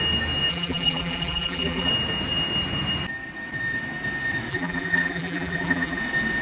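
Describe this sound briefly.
Large lathe cutting a steel pressure-pad ring, the tool peeling off long blue chips: a steady high-pitched squeal from the cut over the rumble of the machine.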